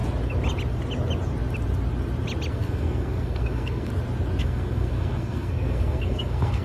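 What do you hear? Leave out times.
Ducklings peeping: scattered short, high peeps over a steady low hum.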